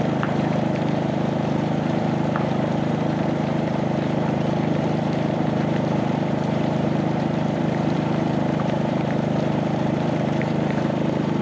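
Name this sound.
motor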